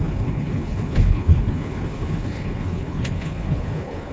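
Steady road and engine rumble inside a moving car's cabin, with two low thumps about a second in.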